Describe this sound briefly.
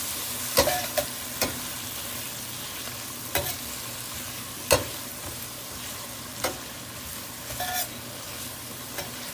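Sliced onions and garlic sizzling in melted butter in a stainless steel frying pan, stirred with a metal slotted spatula that clicks and scrapes against the pan many times. The sizzle eases gradually.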